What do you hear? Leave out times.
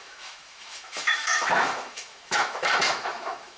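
Metal clanking and knocking as a Kity 652 mortiser is lifted, tipped over and set down on a wooden workbench, its loose levers and fittings rattling. The clatter comes in several bursts.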